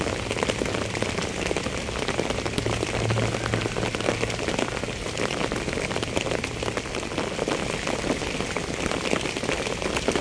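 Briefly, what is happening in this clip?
Steady rain falling: a dense patter of raindrops over an even hiss.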